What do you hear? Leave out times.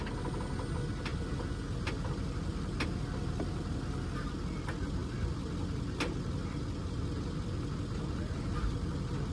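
Engine of a hive-moving loader running steadily.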